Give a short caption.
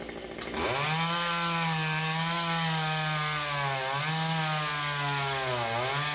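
Chainsaw cutting jackfruit tree branches: three stretches at full throttle, its pitch dipping and wavering under load, falling back to a lower, quieter run between cuts.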